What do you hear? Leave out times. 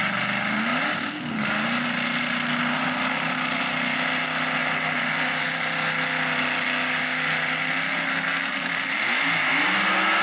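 Supercharged alcohol-burning Hemi V8 of a top alcohol sand dragster idling steadily.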